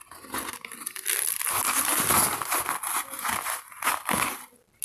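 A soft black faux-leather drawstring microphone pouch crinkling and rustling as it is squeezed and turned over in the hands. The handling noise comes in irregular bursts and stops abruptly near the end.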